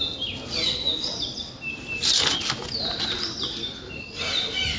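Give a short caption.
Small birds chirping over and over in short, falling high notes, with two brief rustles.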